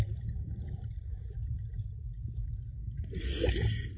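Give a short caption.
Lagoon water sloshing and gurgling over a half-submerged camera's microphone, heard as a muffled underwater rumble.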